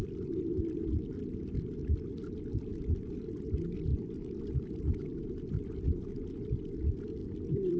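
Muffled, deep ambient soundtrack: a low double thump about once a second, heartbeat-like, under a dull wash, with slow falling moan-like calls near the end.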